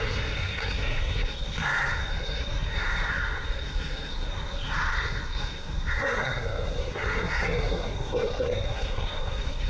00:00 Film and Television Institute, Pune, India - back garden ambience
operating artist: Sukanta Majumdar
February 2022